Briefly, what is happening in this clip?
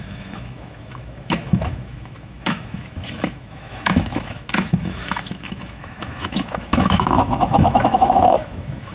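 Slime being squeezed and worked by hand, giving irregular sticky clicks and pops.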